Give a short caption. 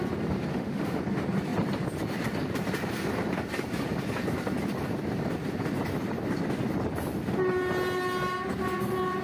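Passenger train running along the track, heard from the open side of a coach, with steady wheel-on-rail noise.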